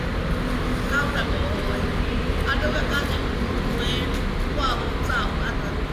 和平公園, 空軍十四村 Hsinchu City - in the Park
in the Park, traffic sound, Birds sound, Old community after demolition into a park, Binaural recordings, Sony PCM D100+ Soundman OKM II
21 September 2017, 07:47